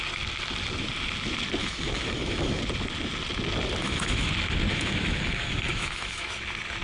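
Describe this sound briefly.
Wind buffeting the microphone on a moving bicycle, with the crackle and rumble of its tyres rolling over the trail surface.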